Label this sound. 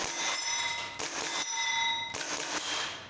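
airsoft pistol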